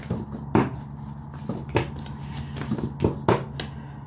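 A few sharp taps and clicks, about four of them, two close together near the end, over a faint steady hum.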